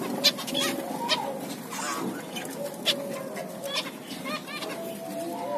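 A small flock of zebra finches calling: about ten short calls from several birds at irregular intervals.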